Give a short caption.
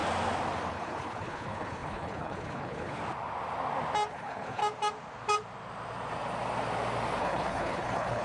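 Lorries and cars passing at speed on a dual carriageway.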